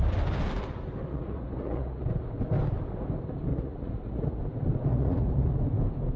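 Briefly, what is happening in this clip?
Thunderclap over a heavy, steady downpour.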